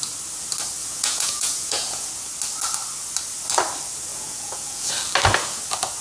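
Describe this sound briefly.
Irregular sharp clicks and ticks as wire leads from a small battery are tapped and touched against the contacts of a plastic wastegate actuator housing.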